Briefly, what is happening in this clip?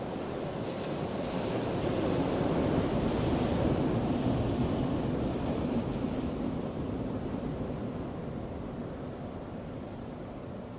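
Ocean waves breaking on a beach, two in turn.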